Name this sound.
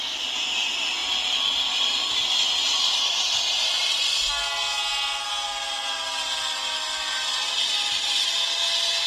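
train horn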